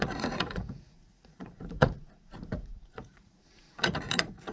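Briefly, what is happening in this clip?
Old wooden door being handled and locked with an old metal key: scraping, knocking and rattling of the key and lock.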